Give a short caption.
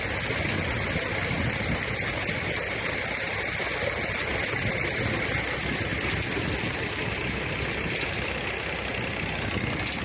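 Massey Ferguson 240 tractor's three-cylinder diesel engine running steadily under load, driving a tubewell pump through a shaft and belt, mixed with the steady gush of water pouring from the delivery pipe into a concrete basin.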